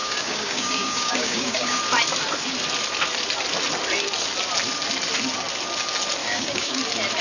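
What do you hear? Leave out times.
Pan-fried dumplings sizzling steadily in oil in a large frying pan, with background voices.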